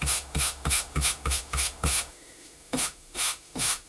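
Paintbrush scrubbing teak oil onto bare plywood in brisk back-and-forth strokes, about four a second, with a short break a little over two seconds in before the strokes resume.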